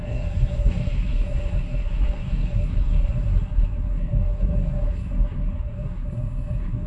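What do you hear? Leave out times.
Loud steady rumble of a large ferry's machinery and ventilation on the open deck, with a constant mid-pitched whine running through it and wind buffeting the microphone.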